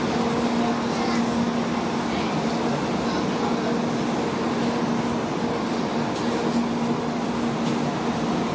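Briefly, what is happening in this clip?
Steady mechanical hum with a constant low drone, under faint background chatter of a crowd.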